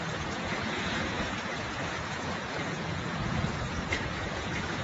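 Steady rain falling, an even hiss with a few scattered drip ticks, the sharpest about four seconds in.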